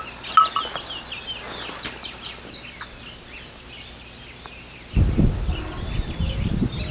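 Several birds chirping and singing in short, repeated notes, with two louder sharp calls right at the start. About four and a half seconds in, an uneven low rumbling noise sets in over the birdsong.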